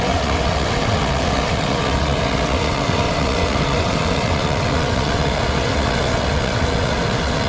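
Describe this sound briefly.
Case IH Axial-Flow combine harvesting wheat: the engine and threshing machinery give a steady, loud drone with a deep rumble under a cluster of steady hums.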